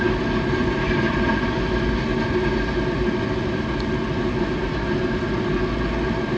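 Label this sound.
engine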